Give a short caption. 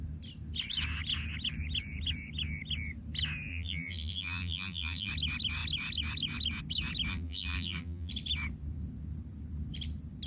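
Asian bee-eater nestlings calling.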